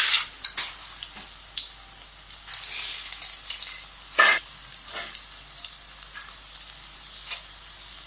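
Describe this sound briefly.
Breaded chicken cutlets deep-frying in hot oil in a kadai, a steady sizzle.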